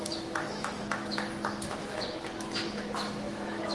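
Irregular sharp claps or clicks, several a second, over a steady low hum, with faint voices.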